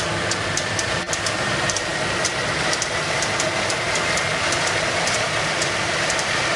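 Westinghouse J34 turbojet engine running, spitting a flame from the exhaust: a loud, steady rush of jet noise with a whine that rises slowly in pitch over the first few seconds and scattered sharp crackles.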